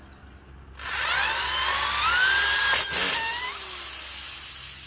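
Corded electric drill whining up in pitch as it runs into a car tyre, with a sharp crack about three seconds in and the motor winding down just after. A steady hiss follows.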